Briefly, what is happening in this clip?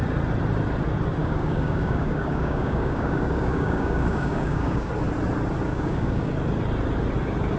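Motorcycle riding in city traffic: the bike's engine running steadily with road noise and the sound of surrounding cars and scooters.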